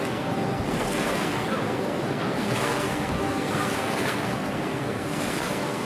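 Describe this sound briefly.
Small waves breaking and washing up a sandy beach.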